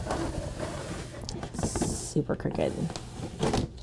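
A sheet of black craft vinyl being handled and peeled up off a sticky Cricut cutting mat, with a short hissing rip about two seconds in and a sharp knock near the end. Quiet mumbled speech runs underneath.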